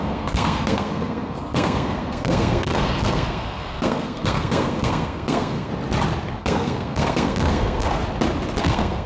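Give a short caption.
Fireworks display.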